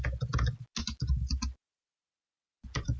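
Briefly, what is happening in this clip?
Typing on a computer keyboard.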